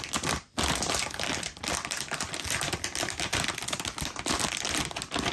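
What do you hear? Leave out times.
Clear plastic seal bag around a graphics card crinkling and crackling as it is pulled and peeled off by hand, almost without let-up, with a few brief pauses.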